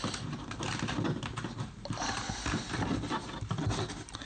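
2018 Topps Star Wars Galaxy trading cards being handled and flipped one after another, giving soft, irregular taps and rustles of card stock.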